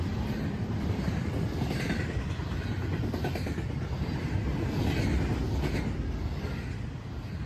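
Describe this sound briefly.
Union Pacific intermodal freight train's double-stack well cars rolling past: a steady rumble with the clickety-clack of wheels over rail joints.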